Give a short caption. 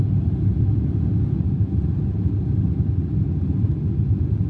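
Steady low rumble inside the cabin of a Boeing 777-300ER climbing out after takeoff: its GE90 turbofan engines at climb power and the rush of air past the fuselage.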